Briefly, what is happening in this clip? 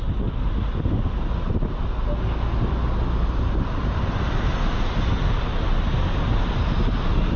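Steady road traffic noise from a moving vehicle, with wind rumbling on the microphone.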